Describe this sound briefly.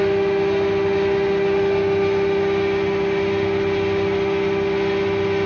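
Old plastic injection moulding machine running, its hydraulic pump and motor giving a loud, steady whine.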